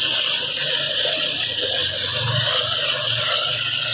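Water jetting from a garden hose's spray nozzle into a bucket of water, a steady hiss as the bucket fills and the fertilizer solution is stirred.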